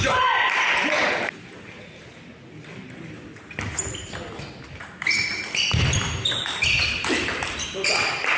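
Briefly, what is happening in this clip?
Table tennis rallies in a reverberant sports hall.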